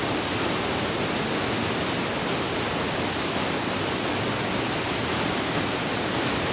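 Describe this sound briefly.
Steady, loud rush of water from small cascading waterfalls, unbroken and hissy.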